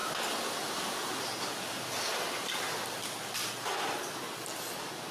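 A few sharp knocks and rattles of a plastic drawer cabinet as a baby monkey climbs its side, over a steady background hiss.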